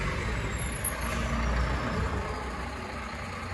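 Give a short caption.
Iveco Stralis garbage truck's diesel engine running as the truck pulls forward, rising and falling with the throttle.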